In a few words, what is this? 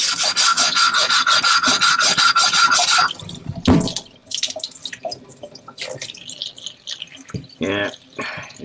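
whetstone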